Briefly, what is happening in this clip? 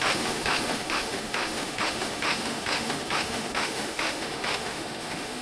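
Bindery machine feeding folded signatures, running with a fast, even mechanical clatter.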